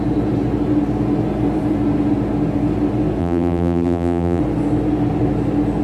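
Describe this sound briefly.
Steady mechanical hum with a low droning tone, unchanging throughout, typical of a fan or kitchen appliance running.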